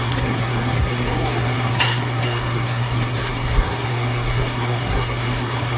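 A steady low hum with a faint click about two seconds in.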